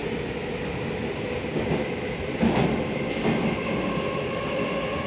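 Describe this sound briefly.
81-725.1 "Baltiets" metro train pulling away and accelerating, heard from inside the car. The traction motors' whine climbs steadily in pitch, several tones rising together, over the rumble of the running gear.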